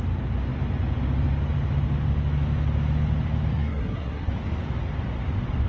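Steady low hum of an idling engine, like a vehicle running nearby.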